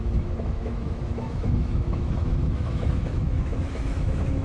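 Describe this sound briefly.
Electric train of the 189 series running on the rails.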